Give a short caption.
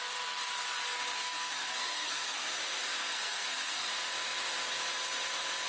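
Electric drill boring into a smartphone's glass screen and metal body.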